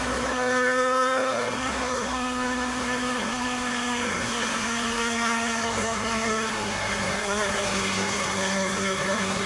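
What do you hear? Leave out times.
Yamaha FZR250R's inline-four engine heard on board.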